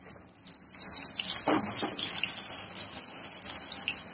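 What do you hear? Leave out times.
Sweet appam batter sizzling and crackling as it deep-fries in hot coconut oil in an aluminium kadai.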